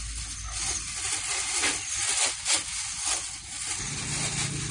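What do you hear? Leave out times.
Puppies chewing and crunching dry kibble: a dense crackle of many small clicks.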